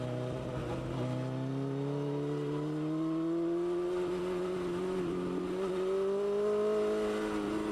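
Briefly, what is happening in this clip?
BMW S1000XR's inline-four engine running on the road.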